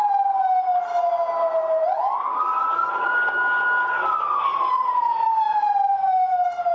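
Police car siren wailing: the pitch slides slowly down, sweeps quickly back up about one and a half seconds in, holds high briefly, then slides slowly down again.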